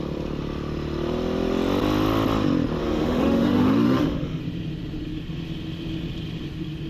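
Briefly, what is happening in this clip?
Dirt bike engine accelerating.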